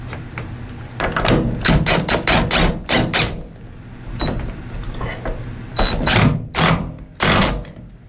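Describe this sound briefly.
DeWalt cordless impact driver hammering camper-shell clamp bolts tight against the truck bed rail, in short rattling bursts.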